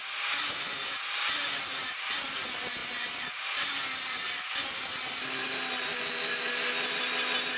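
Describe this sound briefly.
A 1200 W abrasive cut-off saw's wheel grinding a steel blade blank, a steady motor hum under a dense grinding hiss.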